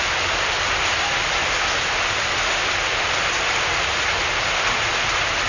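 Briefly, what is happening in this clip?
A steady, even rushing hiss with no distinct sounds in it; the cats make no sound.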